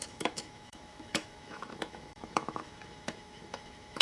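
Light, sharp plastic clicks and taps from handling a miniature plastic toaster-oven replica and its tiny food pieces, scattered and irregular, with the loudest quick pair of clicks near the end.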